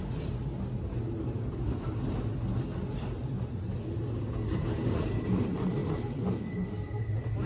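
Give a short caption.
Hanshin Railway electric train pulling out of the station and running close past. There is a steady rumble of wheels on rail, with clacks over the rail joints and a thin wheel squeal now and then.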